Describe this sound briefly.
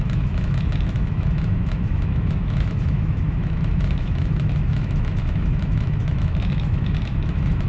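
Italo AGV high-speed train running at speed through a tunnel, heard from inside the passenger cabin: a steady low rumble with a fainter hiss above it.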